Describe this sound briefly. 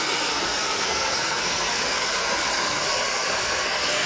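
Loud steady hiss of steam escaping from a 4-6-0T steam tank locomotive, venting at the cylinders.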